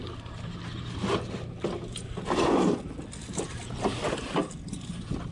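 Boat's outboard motor idling steadily under scattered knocks and clicks of gear on the hull. A short loud rushing burst comes a little before halfway, and a sharp knock near the end.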